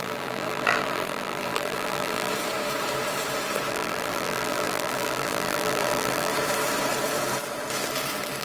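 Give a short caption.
Pork offal, pig intestines among it, sizzling on a wire mesh grill over glowing charcoal: a steady hiss.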